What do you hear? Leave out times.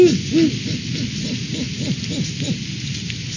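Great horned owls hooting.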